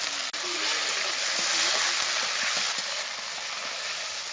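Hot oil and fried onion-tomato masala in a steel kadai sizzling hard as a little water is poured in. The hiss swells about one and a half seconds in and eases off toward the end.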